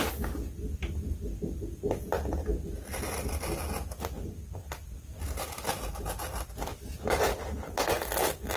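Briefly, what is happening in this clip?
Clear tape being peeled and torn off a cardboard insert, with the card rustling as hands work at it.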